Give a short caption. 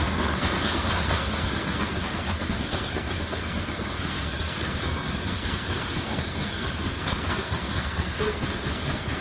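Freight train of open coal hopper cars rolling steadily past, a continuous low rumble with the clickety-clack of steel wheels over the rail joints.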